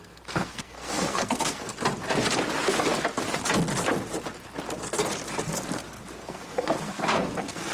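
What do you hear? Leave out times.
Rubbish being rummaged through: plastic bags and litter rustling and crackling in quick, sharp bursts.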